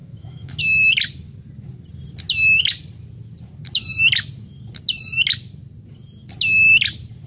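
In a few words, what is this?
tailorbird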